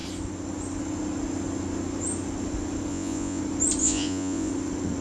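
A few short, high chirps, once about two seconds in and twice about three and a half seconds in, over a steady faint high insect drone.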